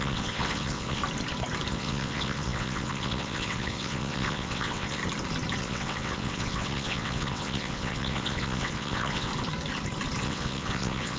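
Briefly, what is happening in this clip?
Aquarium water faintly trickling and dripping, steady throughout, with a thin steady high whine behind it.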